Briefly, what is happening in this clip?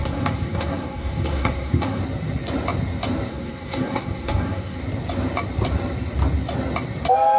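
Narrow-gauge steam locomotive on the move: a steady hiss of steam with a run of regular clicks.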